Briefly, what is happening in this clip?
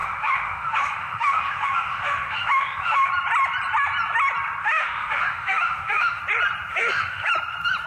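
A pack of hunting hounds baying together while running a scent trail: a continuous chorus of many overlapping calls.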